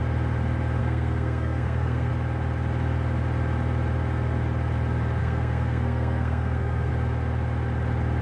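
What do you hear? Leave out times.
Cessna 172's engine and propeller droning steadily in flight, heard inside the cockpit.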